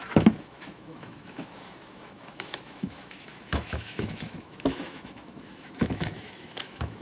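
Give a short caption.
Handling noise from an AEG ST500 jigsaw, switched off, as its plastic body and power cord are picked up, turned over and set down on a newspaper-covered bench: irregular knocks, clicks and rustles.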